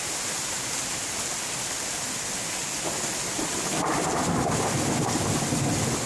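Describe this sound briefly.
Thunderstorm.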